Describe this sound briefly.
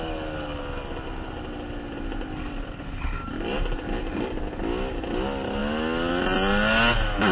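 Suzuki RM80 two-stroke dirt bike engine under a rider's throttle.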